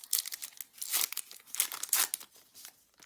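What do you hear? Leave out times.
A foil-wrapped Topps trading-card pack torn open by hand, its wrapper tearing and crinkling.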